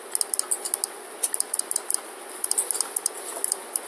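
Computer keyboard typing: irregular key clicks in short clusters with brief pauses between them.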